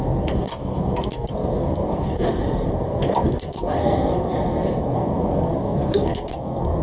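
Torque wrench and socket on an ARP cylinder-head stud nut of a Honda B18C4: several sharp metal clicks, mostly in pairs, during the final 80 ft-lb tightening pass.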